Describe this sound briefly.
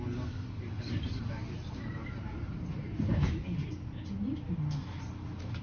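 Inside an Alexander Dennis Enviro400EV battery-electric double-decker bus moving slowly: a steady low hum with road noise, and faint, indistinct passenger voices.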